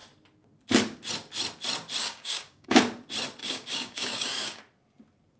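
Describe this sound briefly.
Cordless driver with a T15 Torx bit backing screws out around the edge of a dishwasher's stainless steel door, running in short bursts.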